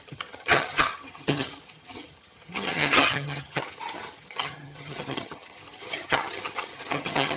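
Cardboard box with a clear plastic window being handled and opened: irregular rustling, scraping and crinkling of the packaging with short knocks, loudest about half a second in and again around three seconds in.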